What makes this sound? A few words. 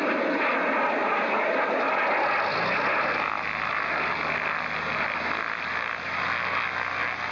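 airplane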